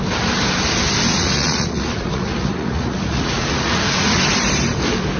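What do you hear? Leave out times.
Soapy porous bath sponges squeezed and worked by hand in a bowl of thick foam and soapy water.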